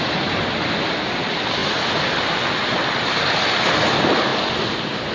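Steady rushing outdoor noise that holds even throughout.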